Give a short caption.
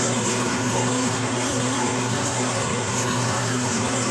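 Metal lathe running at a steady speed, spinning a 50cc two-stroke four-wheeler cylinder head in its chuck, with a constant motor and gear hum.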